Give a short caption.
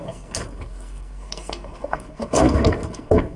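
Irregular clicks, knocks and light metallic clatter of hands working quarter-turn screws and handling the sheet-metal panels of a medical machine's pump assembly as it is freed and lifted out.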